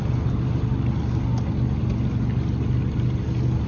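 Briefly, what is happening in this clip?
Boat motor running with a steady, unchanging low drone.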